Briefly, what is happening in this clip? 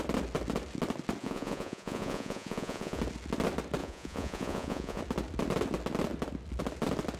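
Fireworks finale barrage: aerial shells and rising comets launching and bursting in a rapid, continuous stream of overlapping bangs.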